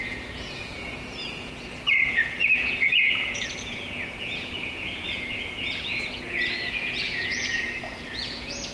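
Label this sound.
bird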